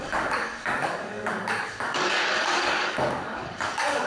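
Table tennis rally: the ball clicking off the paddles and the table, a hit about every half second. A louder burst of noise comes about two seconds in.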